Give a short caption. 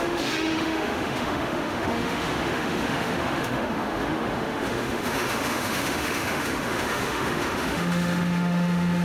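Steady din of woodworking machinery running on a veneer factory floor.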